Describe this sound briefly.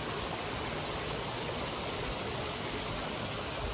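Running water of a creek, a steady rushing hiss.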